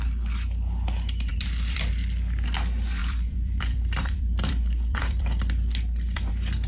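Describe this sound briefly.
Small toy cars clicking as they are set down and scraping as they are pushed along a wooden floor, with scattered rustling over a steady low hum.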